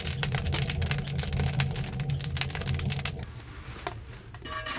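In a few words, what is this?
pouring water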